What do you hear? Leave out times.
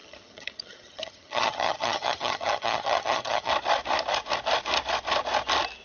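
Hand saw cutting through wood in quick, even back-and-forth strokes.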